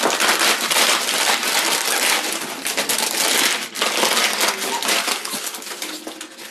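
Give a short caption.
A large sheet of paper being crumpled and crinkled by hand: a dense, continuous crackling rustle.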